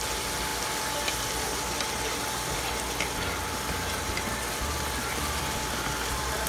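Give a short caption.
Meat-alternative beef chunks sizzling in oil and soy sauce in a square nonstick pan, stirred with a silicone spatula that now and then clicks against the pan. A thin steady tone runs underneath.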